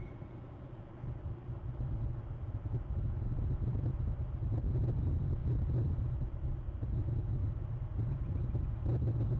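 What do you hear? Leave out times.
Low rumble of wind buffeting an outdoor nest-cam microphone, swelling and easing in strength.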